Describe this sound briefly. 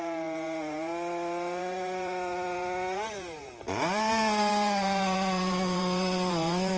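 Stihl chainsaw cutting through beech logs at full throttle, its engine note sagging and recovering under load in the cuts.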